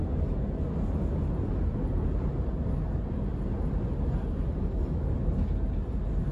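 CTA Blue Line 2600-series rapid transit car running along the track, heard from inside the car as a loud, steady rolling noise.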